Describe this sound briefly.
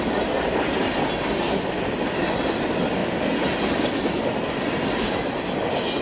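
Freight train cars rolling past at speed: a steady rumble and hiss of steel wheels running on the rails, with a few brief high wheel squeals.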